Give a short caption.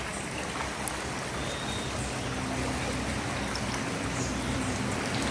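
Shallow river flowing gently over a gravel bed: a faint, steady rush of water.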